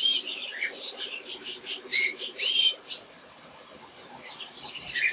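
Male domestic canary singing: a rapid run of bright chirps and quickly repeated notes for about three seconds, then a shorter phrase near the end.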